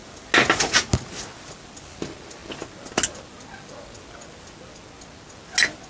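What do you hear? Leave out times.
Plastic shell of a small USB charger being handled and pulled open.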